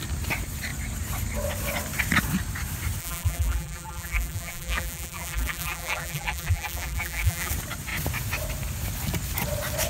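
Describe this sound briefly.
36-day-old golden retriever puppies play-fighting, giving short faint whimpers and yips now and then over small rustles and knocks, with a low steady rumble underneath.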